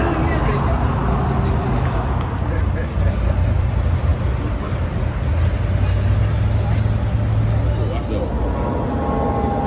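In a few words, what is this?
siren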